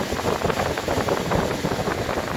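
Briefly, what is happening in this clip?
Speedboat outboard motor running at speed, with water rushing from the hull and wake and heavy wind buffeting the microphone.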